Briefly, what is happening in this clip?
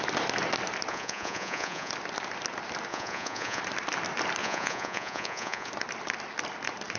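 Concert audience applauding.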